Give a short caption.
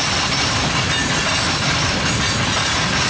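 Diesel-hauled freight train rolling past at close range.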